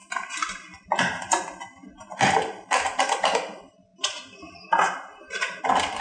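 Plastic socket blocker being handled and pressed onto a wall outlet: a string of about ten irregular small plastic clicks and rustles.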